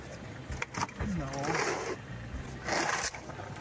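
A suitcase being pushed and slid into a car's boot: two scraping rubs about a second apart, over a steady low rumble.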